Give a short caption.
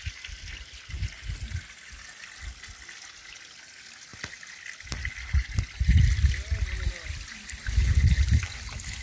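Small trickle of water running down rocks, faint and steady.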